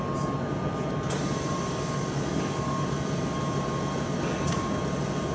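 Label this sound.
machinery hum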